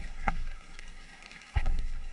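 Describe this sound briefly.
Underwater ambience: a steady hiss with scattered faint clicks.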